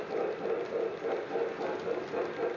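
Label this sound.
model train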